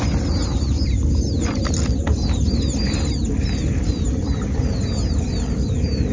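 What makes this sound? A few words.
birds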